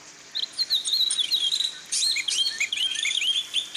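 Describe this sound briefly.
Songbird singing: fast runs of short chirps and trills.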